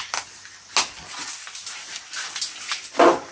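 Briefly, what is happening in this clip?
Scattered knocks, clicks and scuffs of someone moving through a cluttered, debris-strewn room and brushing against things.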